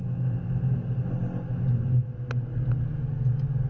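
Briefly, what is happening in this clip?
Renault Clio 182's 2.0-litre four-cylinder engine heard from inside the cabin on track, a steady loud drone that rises and falls with the revs, over road and wind noise.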